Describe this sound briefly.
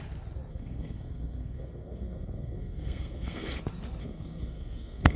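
Insects in the grass singing one steady, high-pitched trill without a break.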